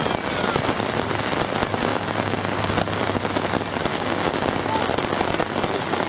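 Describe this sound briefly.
Steady rain, a dense, even patter of drops that does not let up.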